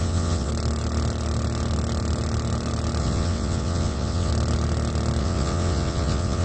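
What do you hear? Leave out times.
Small boat motor (the '224') driving a 7-inch two-blade prop, running at a steady, unchanging speed.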